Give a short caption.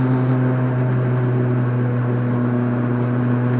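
Rally car engine running steadily under load, heard inside the cabin. Its pitch rises gradually, eases back.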